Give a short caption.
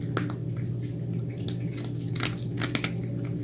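A cat chewing and eating from a ceramic bowl.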